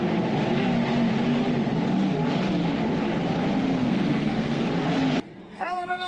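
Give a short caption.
A pack of non-wing sprint cars racing on a dirt oval, their V8 engines running hard at close range in a loud, dense, wavering drone.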